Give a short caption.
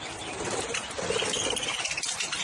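Budgerigars chirping and chattering in a flock, with wings flapping as birds land on and take off from a feeding hand.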